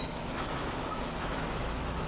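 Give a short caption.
Elevated subway train passing over a steel elevated track.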